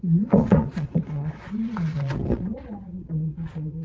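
A muffled, voice-like sound plays from inside a simulated wall section, heard through rock wool, silicone and two layers of drywall. About half a second in come a few sharp knocks as the top drywall sheet is set down and pressed onto the frame.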